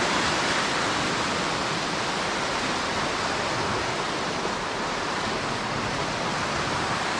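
A river swollen with flood water rushing past in a powerful stream: a steady, unbroken rush of water.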